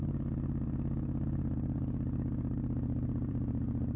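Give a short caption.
Triumph Scrambler 1200 XC's parallel-twin engine heard from the rider's seat.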